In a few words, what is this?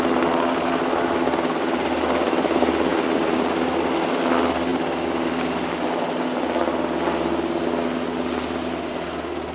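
engine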